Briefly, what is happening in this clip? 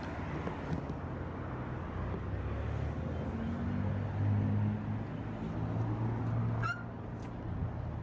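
Outdoor road traffic: a motor vehicle's engine running close by, a low steady rumble.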